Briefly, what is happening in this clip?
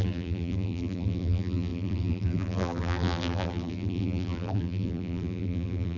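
Wind buffeting the microphone in a steady low rumble, with small waves washing against the shore rocks in a couple of short hissing swells.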